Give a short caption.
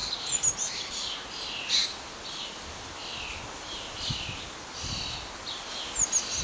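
Blue tits calling: a steady stream of short, high chirps and calls.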